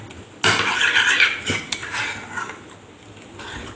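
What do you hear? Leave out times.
Metal spoon stirring a thick mayonnaise-based sauce in a small bowl, scraping and clinking against the sides.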